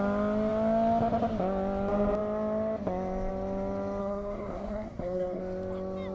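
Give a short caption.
Rally car engines revving hard as the cars take a tight chicane one after another and accelerate away.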